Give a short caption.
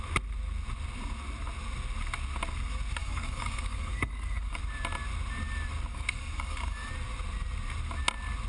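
Wind rushing and buffeting over the microphone of a hang glider in flight: a loud, steady low rumble. Faint short beeps come and go throughout, from the variometer on the control frame.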